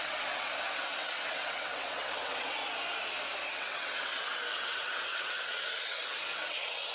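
Tour bus climbing a steep hairpin bend, its engine under load making a loud, steady rushing hiss with a faint whine that shifts in pitch. The sound cuts off suddenly near the end.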